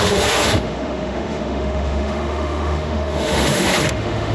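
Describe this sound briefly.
N scale model Conrail diesel locomotive running on the layout track.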